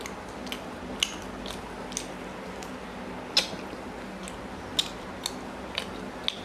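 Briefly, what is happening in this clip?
Close-miked mouth sounds of a person eating chicken curry with paratha by hand: chewing and biting with irregular sharp smacks and clicks, a few of them louder, over a steady low hum.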